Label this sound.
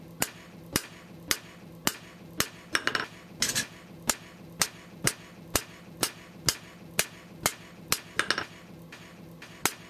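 hammer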